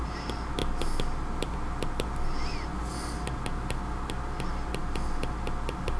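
Stylus tip tapping and stroking on an iPad's glass screen while handwriting: a string of faint, irregular clicks with a few soft scratchy strokes between them.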